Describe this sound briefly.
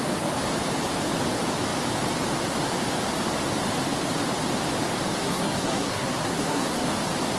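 Swollen, fast-flowing floodwater of a river rushing past.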